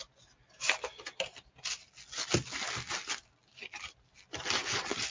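Bubble-wrap packaging bag rustling and crinkling as it is handled, broken by a few light knocks, with a longer spell of crinkling near the end.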